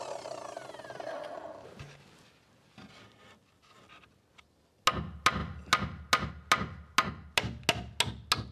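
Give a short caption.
Power saws cutting thin cedar board.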